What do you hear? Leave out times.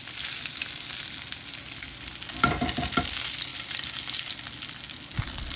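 A5 wagyu steak sizzling and crackling as it sears in oil in a nonstick frying pan.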